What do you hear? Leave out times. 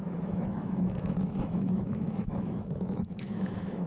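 Long fingernails scratching and rubbing fast over a sponge foam cover right on a microphone, a dense, continuous scratchy rustle with a deep pulsing rumble underneath.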